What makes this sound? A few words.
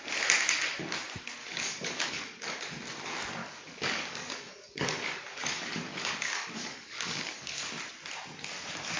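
footsteps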